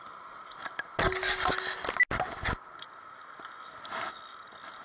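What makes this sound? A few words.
camera handling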